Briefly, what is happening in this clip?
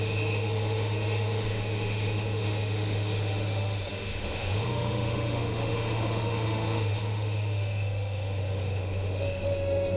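Vehicle engine running steadily while driving, with a strong low note and its overtones.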